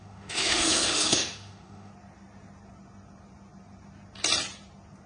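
A row of wooden dominoes toppling in a fast chain, a rapid clatter lasting about a second, followed by a second, shorter clatter about four and a half seconds in.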